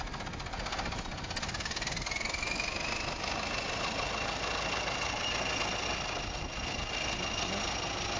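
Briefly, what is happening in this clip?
Old Caterpillar D7 crawler dozer's diesel engine running with a steady heavy rumble.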